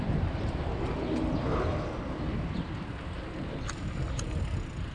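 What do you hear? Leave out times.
Riding noise from a bicycle picked up by a chest-mounted GoPro: a steady low rumble of wind and tyres, with a few sharp clicks and rattles from the bike.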